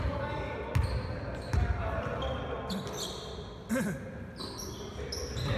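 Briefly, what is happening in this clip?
Basketball being dribbled and bounced on a hardwood gym floor, a run of irregular thuds throughout, echoing in a large hall, with players' voices calling out.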